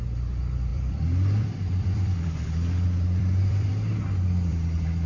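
Dodge Ram pickup's engine and road noise heard from inside the cab while driving. The engine note steps up a little about a second in, then holds steady.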